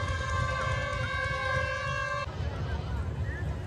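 A steady horn-like tone with several overtones, held without change and cut off sharply about two and a half seconds in, over a low rumble; after it, crowd voices and fairground noise.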